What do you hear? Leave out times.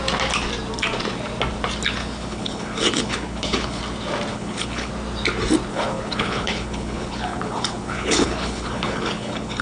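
Close-up chewing and crunching of crunchy cereal in milk, with the metal spoon clinking and scraping in the plastic bowl: irregular sharp crunches and clicks over a steady low hum.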